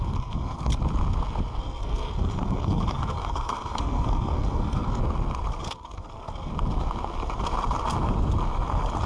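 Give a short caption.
Giant Reign mountain bike riding fast down a dirt and loose-stone trail: tyres crunching and rumbling over the ground, with scattered knocks and rattles from the bike over bumps, and wind buffeting the helmet-mounted microphone.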